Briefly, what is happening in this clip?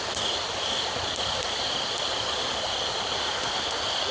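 Wood campfire crackling, with sharp pops at irregular intervals, over steady chirping of crickets.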